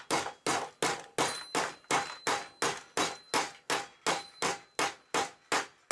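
Hammer blows on a metal bracket blank clamped in a bench vise, bending it cold. The strikes come evenly, about three a second, each with a short metallic ring.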